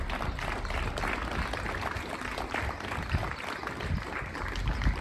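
A small audience clapping, a dense patter of many hands that keeps up steadily.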